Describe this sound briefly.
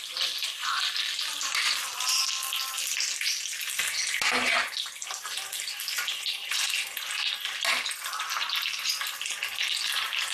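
Raw chicken pieces sizzling in hot oil and masala in a metal pot as they are stirred, a spoon scraping and knocking against the pot's sides.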